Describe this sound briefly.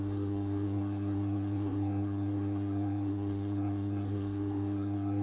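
Steady hum of an aquarium pump, with a faint wash of circulating water.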